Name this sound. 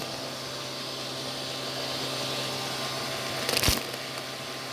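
vacuum debris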